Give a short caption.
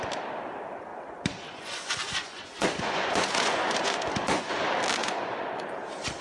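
Aerial fireworks going off: a rapid string of sharp bangs over continuous crackling.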